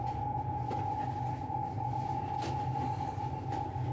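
Steady hum with a constant high tone from a running kitchen appliance, with a few faint clicks as a metal spoon spreads butter on bread.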